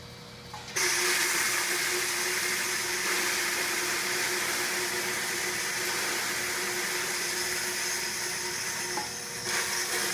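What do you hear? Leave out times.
Corenco industrial disintegrator running at 1750 RPM with a quarter-inch shredder screen.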